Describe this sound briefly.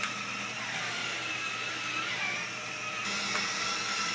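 Battery-powered children's ride-on toy car driven by remote control, its electric drive motors whirring steadily as it moves across a tiled floor.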